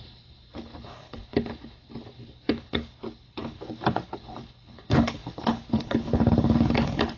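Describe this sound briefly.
Plastic toy figures and playsets being handled and set down on a hard floor: a scatter of short clicks and knocks.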